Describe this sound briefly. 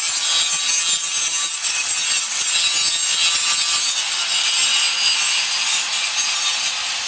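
Electric angle grinder cutting through the rusted sheet steel of a rotted-out Craftsman riding-mower deck.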